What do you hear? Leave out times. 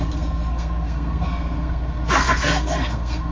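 A steady low hum, as of a running appliance or motor.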